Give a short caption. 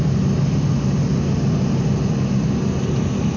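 New Flyer D40LF diesel transit bus running, heard from on board.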